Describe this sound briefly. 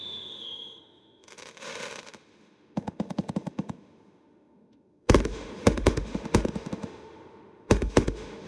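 Proline 'Tartarian Empire' 241-shot compound fireworks cake firing in volleys: clusters of rapid reports and crackling bursts, with short pauses between them.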